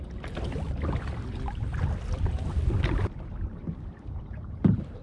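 Double-bladed kayak paddle dipping and pulling through calm lake water from a sit-in kayak, with two louder strokes about three and five seconds in, over a low rumble of wind on the microphone.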